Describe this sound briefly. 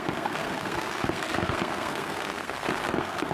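Daytime fireworks: a steady crackling din with loud bangs going off at irregular intervals.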